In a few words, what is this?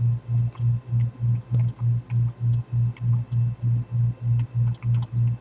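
screwdriver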